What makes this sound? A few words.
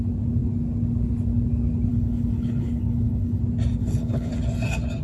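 cutting board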